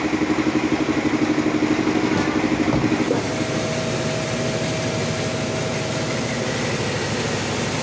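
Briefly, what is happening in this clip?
Band sawmill machinery running steadily, with an engine-like drone.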